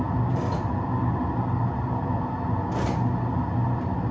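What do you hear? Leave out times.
Train driving simulator playing the running sound of a train at about 100 km/h: a steady rumble with a steady hum, broken by a few short hissy clicks.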